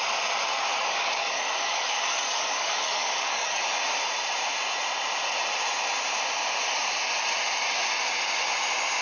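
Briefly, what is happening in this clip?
Steady jet-turbine rush and whine around a parked C-5B Galaxy.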